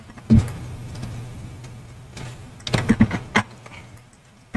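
Computer keyboard keys and mouse buttons clicking: one click about half a second in, a quick run of five or six keystrokes around three seconds in, and a faint tap near the end.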